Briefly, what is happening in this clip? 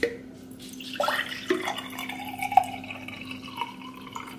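Lemon water poured from a glass carafe into a tall hobnail drinking glass.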